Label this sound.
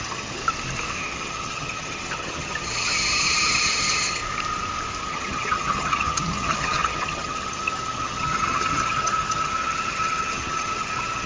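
scuba bubbles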